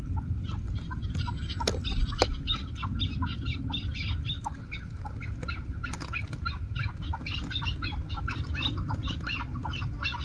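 Chukar partridges calling softly: a quick run of short clucking notes, fairly faint, over a low steady rumble, with two sharp clicks about one and a half seconds in.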